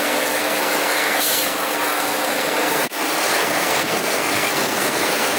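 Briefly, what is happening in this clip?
Steady mechanical clatter and rumble of roller coaster machinery.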